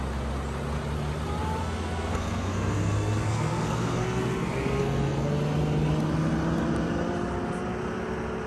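4x4 engine pulling away on a gravel dirt road. Its pitch climbs in several steps as it shifts up through the gears, over a steady noise of tyres and road. It grows louder to a peak a little past the middle, then eases toward the end.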